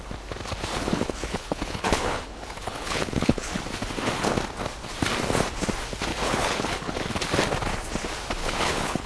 Grabenstetten, Schwarze Lauter, Deutschland - Steps on snow
Deutschland, European Union